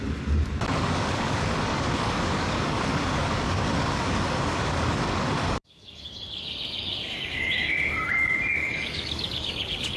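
A steady rushing hiss cuts off suddenly about five and a half seconds in. It is followed by a run of high bird-like chirps and quick trills that grow louder, then fade near the end.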